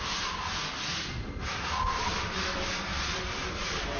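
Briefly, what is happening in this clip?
Sandpaper rubbed back and forth by hand over wood in quick repeated strokes.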